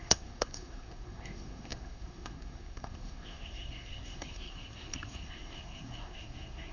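Outdoor ambience by a pond: a low steady rumble, two sharp clicks about half a second in, and a steady high-pitched tone that starts about halfway through.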